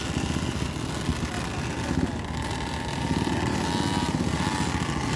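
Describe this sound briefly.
Several small motorcycle and scooter engines running steadily at low speed in a slow procession, their pitch wavering a little.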